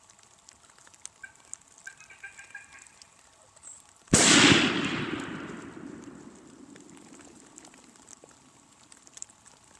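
A single shotgun shot about four and a half seconds in, fired at a turkey gobbler, its report dying away over the next few seconds.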